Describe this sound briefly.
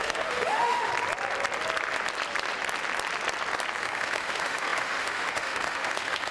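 Audience applauding a concert band after a performance, a dense, steady clapping.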